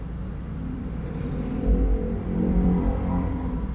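An engine running, a low rumble that grows louder about one and a half seconds in and eases near the end, over a steady low hum.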